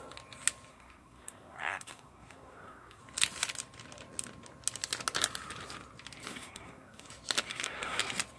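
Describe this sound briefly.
Clear plastic packaging of a shrink-charm kit crinkling and crackling as fingers pick and pull at it, trying to tear it open by hand. The crackles come irregularly throughout.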